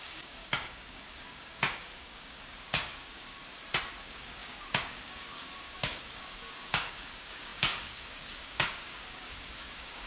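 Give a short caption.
Chopping strokes of a blade biting into wood while bush and small trees are cut back. A few scattered sharp chops come first.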